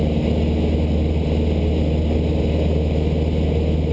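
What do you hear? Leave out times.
Cessna 152's four-cylinder Lycoming engine and propeller droning steadily in flight, at an unchanging pitch, heard from inside the cockpit.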